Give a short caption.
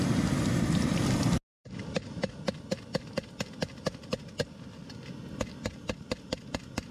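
Water poured from a jug over raw chicken in a steel pot and the chicken washed by hand, over a loud steady roar.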